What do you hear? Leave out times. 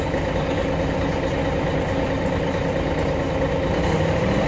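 Cabin sound of a MAN NG313 articulated city bus on the move: a steady engine drone with road noise.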